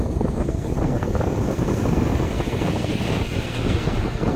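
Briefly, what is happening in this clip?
Wind buffeting the microphone in a loud, gusty rumble, with a bus driving past close by.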